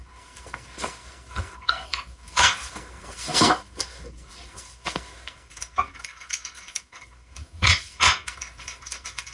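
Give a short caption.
Cardboard packaging sliding, scraping and rustling as a boxed steel floor jack is unpacked, with scattered sharp knocks and clicks from the metal jack and its parts being handled and the handle being fitted.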